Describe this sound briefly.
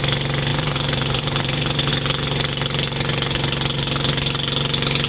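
Long-tail boat's engine running steadily under way at a constant pitch.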